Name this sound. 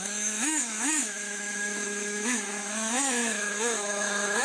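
RC car engine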